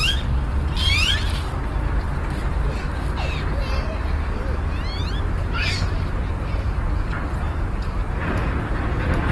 Austin, Texas State Capitol, Park
USA, Austin, Texas, Capitol, Birds, Children, binaural
11 November 2011, 15:52